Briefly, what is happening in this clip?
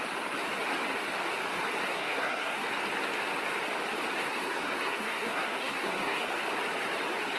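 Shallow stream rushing steadily over rocks and spilling down small cascades, an even, unbroken sound of flowing water.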